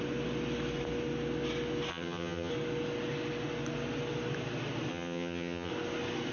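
Steady hum of a running motor, with a few steady tones in it; the highest tone drops out about four and a half seconds in.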